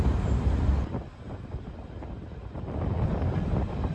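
Heritage diesel multiple unit running along the line, heard from on board: a steady low rumble of engine and wheels that drops quieter about half a second in and picks up again about two and a half seconds in.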